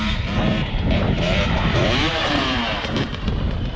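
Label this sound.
dirt bike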